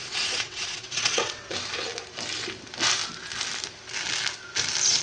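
Metal spatula scraping and pressing a wheat roti on an oiled iron griddle, in short irregular strokes over the roti sizzling in the oil, with a louder scrape near the end.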